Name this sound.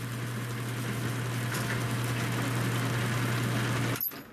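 pistol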